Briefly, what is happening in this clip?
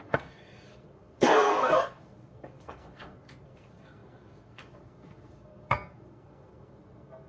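Kitchen dish sounds as sauce is spooned from a small pan into a ramekin.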